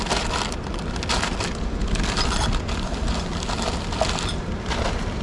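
Crinkling and rustling of a plastic crisp packet and plastic bag as hands dig chips out of the packet, with irregular crackles throughout over a low steady rumble.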